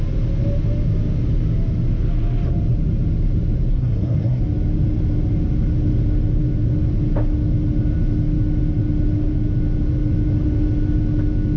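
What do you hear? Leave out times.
Boeing 777-300ER's GE90-115B turbofan heard from inside the cabin at the window over the wing, under a heavy low rumble.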